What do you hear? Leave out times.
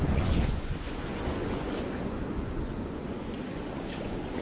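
Steady rush of flowing river water, with wind buffeting the microphone.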